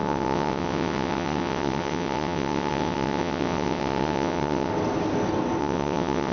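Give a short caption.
Snack-extruder production-line machinery running: a steady mechanical whir with a steady high hum over it.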